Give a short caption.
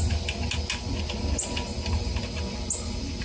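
Light clicks and taps of plastic and metal parts being handled as an HD air filter is fitted on a chainsaw.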